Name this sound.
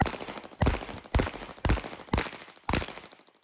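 gunshot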